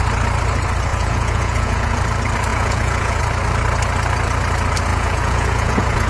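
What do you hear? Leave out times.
Cessna 150's Continental O-200 four-cylinder engine running at low taxi power, a steady low drone.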